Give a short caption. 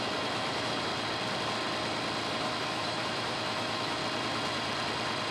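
Helicopter running steadily, a continuous engine-and-rotor drone with a fixed high whine that holds the same pitch throughout.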